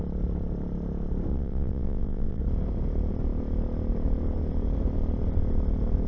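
Hawk 250 motorcycle engine running under way, with low wind rumble on the microphone. The engine note changes about two and a half seconds in and grows slightly louder.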